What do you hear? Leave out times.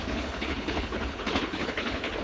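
JR East E257-series limited express electric train running away down the line, its wheels clattering over the rail joints in a run of clicks over a low rumble that slowly fades as it recedes.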